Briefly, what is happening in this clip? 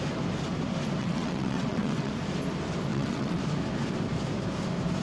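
Red chilli powder lump-breaker and sieving machine running steadily, a loud constant low hum with a dense mechanical clatter.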